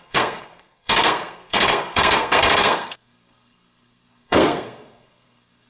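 Thompson submachine gun firing on an indoor range: one single shot, then three quick full-auto bursts over about two seconds. After a pause of over a second, a single gunshot with a long echoing tail.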